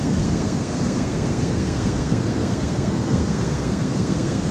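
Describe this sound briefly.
Water pouring over a low river dam, a loud, steady rushing with no breaks.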